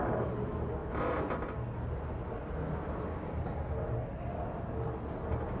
Hamburg New Harbour - Creaking hawser
Creaking hawser of a boat tied to a mole in the new harbour of Hamburg.